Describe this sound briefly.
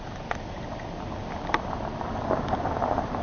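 A steady outdoor hiss.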